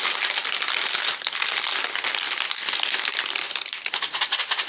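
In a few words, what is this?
plastic wrapper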